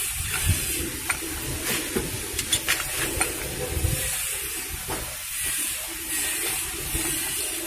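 Steady hiss under a scatter of light metallic clicks and taps, mostly between about a half and three seconds in, as a motorcycle front fork tube is handled.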